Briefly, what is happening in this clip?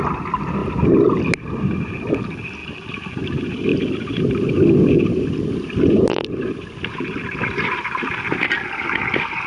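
Muffled water sounds heard underwater: a steady rushing hiss with irregular surges of bubbling and churning from a swimmer moving through the water, and a few sharp clicks.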